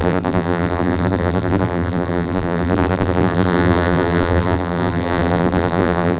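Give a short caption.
Snowmobile engine running steadily while riding along a snow trail, with wind rushing over the microphone.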